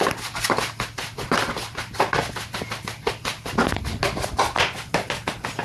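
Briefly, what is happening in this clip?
A plastic dough scraper and hands scrape, scoop and press crumbly low-hydration biga dough against the walls and floor of a plastic dough box. The sound is sped up as a timelapse, so it comes as a dense, fast run of scrapes and clicks.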